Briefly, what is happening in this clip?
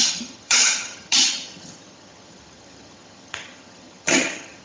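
Trigger of a hand-held cookie press clicking with each squeeze as it pushes out pastry cream.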